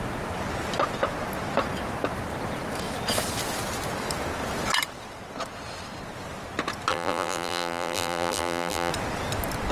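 Scattered metal clicks and knocks of a hot sandwich maker being handled, opened and reloaded with bread, with one louder clack about five seconds in and quick light ticks toward the end.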